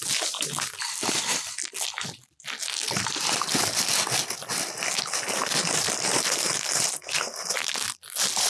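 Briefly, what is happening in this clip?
Close-up crinkling and rustling of a dried grass plume and a silver tinsel garland brushed and handled against a binaural microphone. It is a dense stream of small crackles.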